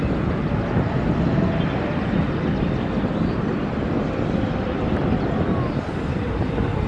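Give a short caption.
Steady outdoor background noise: an even rumble with no distinct events, and faint tones drifting in and out.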